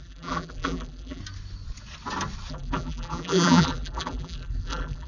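Short knocks and scrapes over a steady low hum, with one loud groan about three and a half seconds in whose pitch falls sharply.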